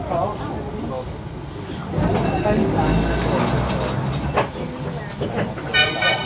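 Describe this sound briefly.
Blackpool's Western Train illuminated tram running, heard from inside the carriage.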